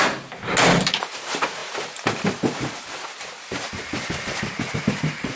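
Footsteps and handheld-camera handling noise indoors: a string of soft, irregular knocks and thuds, as of someone moving about at the top of a carpeted stairwell.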